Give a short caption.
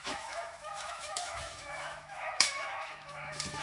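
A pack of beagles baying in full cry as they run a rabbit: many dogs' voices overlapping continuously. A few sharp snaps of brush sound through it.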